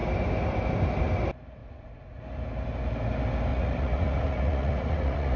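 Gas furnace running with its burners lit: a steady mechanical hum and rush with a few fixed tones, as the unit relights after its plugged condensate trap was cleared. The sound breaks off abruptly about a second in, and a similar steady hum builds back over the following second.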